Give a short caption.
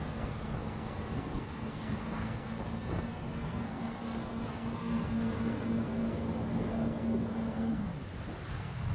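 Yamaha personal watercraft (water bike) engine running at a steady pace over a constant rush of water and wind noise.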